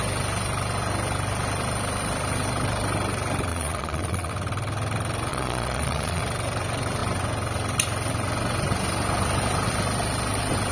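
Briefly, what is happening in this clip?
A vehicle's engine running steadily with a low, even hum while moving slowly.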